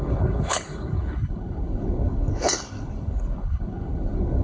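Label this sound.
golf driver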